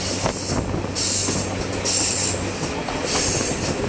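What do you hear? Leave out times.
X 2800 diesel railcar running along curving track.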